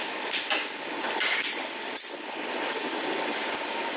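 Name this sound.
stud welder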